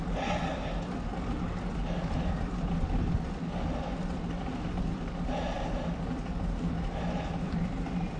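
Steady wind and road noise while riding a bicycle, with a constant low rumble and a soft swell that comes and goes every couple of seconds.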